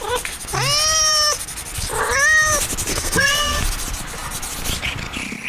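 Cat meowing: a few short sounds, then three drawn-out meows, the first the longest at under a second.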